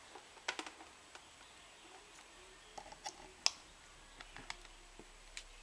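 Light plastic clicks and taps from handling a USB cable and plugging it into a plastic USB charger. The clicks are scattered and irregular, with the sharpest one about three and a half seconds in.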